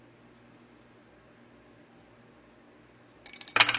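Folding-knife parts handled at close range: a dyed handle scale and the steel knife frame clicking and rattling against each other as the scale is fitted. Faint small taps of handling, then a short rapid burst of clicks about three and a half seconds in.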